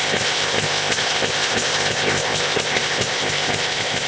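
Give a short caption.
Eachine ET1 model single-cylinder hit-and-miss gas engine running steadily, a fast, even mechanical clatter, while belt-driving a 12 V DC motor as a generator.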